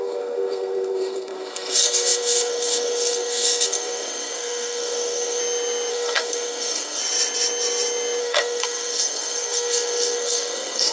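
Wood lathe running with a steady hum while a carbide turning tool cuts a small maple pawn in spurts, a scraping, rasping sound of shavings coming off. Two sharp clicks come about 6.3 and 8.3 seconds in.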